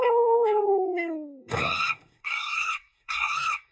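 A descending whistle-like tone with three short high chirps, then three loud, high-pitched, chimpanzee-like calls in quick succession, each under half a second and rising then falling in pitch.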